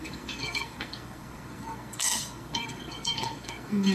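Light clinks of a metal spoon against glass as the margarita is stirred, with one short, louder scrape about two seconds in.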